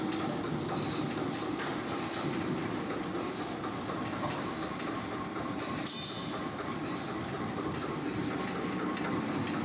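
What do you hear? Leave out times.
Briquetting machine running steadily as it compresses chopped cereal straw into hard briquettes.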